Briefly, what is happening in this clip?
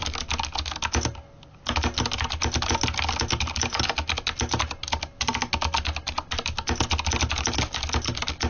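Touch-typing on an IQUNIX A80 Explorer 80% mechanical keyboard with clicky Cherry MX Blue switches, sitting on a bare desk: a fast, continuous patter of keystrokes broken by a few brief pauses.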